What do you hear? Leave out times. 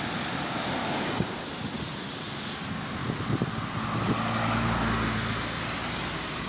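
Street traffic noise.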